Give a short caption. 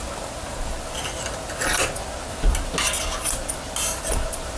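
Grooming shears snipping through a Maltese's long coat: short, sharp snips at irregular intervals with pauses between, as the hem of the coat is trimmed.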